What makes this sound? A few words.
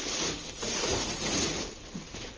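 straw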